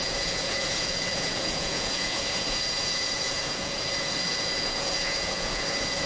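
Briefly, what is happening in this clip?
Airbus A400M Atlas's four turboprop engines running on the ramp: a steady high turbine whine over the drone of its propellers.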